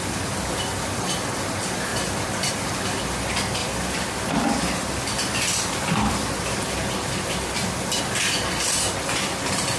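Curry with eggs simmering in a wok over a gas flame, a steady low sizzle, with a few knocks and clinks of pots and kitchen utensils. The two loudest knocks come about four and a half and six seconds in.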